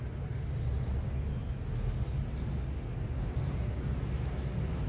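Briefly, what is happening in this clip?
Outdoor ambience.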